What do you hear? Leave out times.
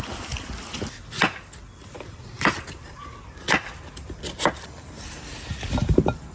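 A kitchen knife chopping squash on a wooden cutting board.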